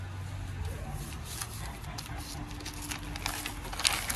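Low steady background rumble. Near the end comes crisp rustling of white paper as a folded length of fabric wrapped in it is opened out by hand.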